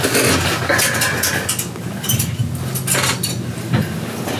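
Forks scraping and clicking against takeout food containers as the food is eaten: faint, scattered small clicks and scrapes.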